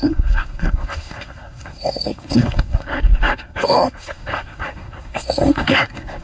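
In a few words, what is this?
dog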